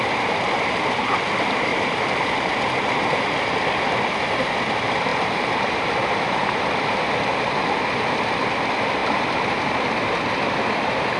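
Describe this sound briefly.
Small stream running fast and splashing over a log jam and stones: a steady rushing of water.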